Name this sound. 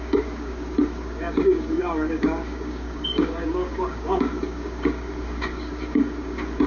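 basketball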